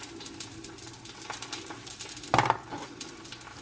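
Fried egg crackling and spitting in an oiled pan: a steady run of small sharp pops. A louder clatter about two and a half seconds in.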